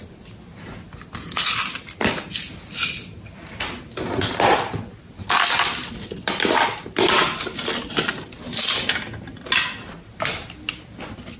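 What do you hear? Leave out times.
Plastic novelty makeup cases being handled: irregular short scrapes, clicks and crinkling rustles.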